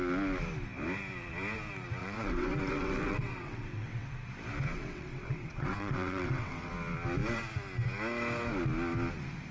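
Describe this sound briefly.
Motocross bike engine, recorded on board, revving up and dropping back again and again as the rider opens and closes the throttle around the dirt track. Frequent knocks and clatter from the bike over the bumps run through it.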